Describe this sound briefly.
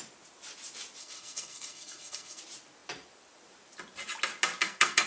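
Scrubbing of a small stainless steel tool with a Scotch-Brite scouring pad, ending in a short run of rapid back-and-forth strokes.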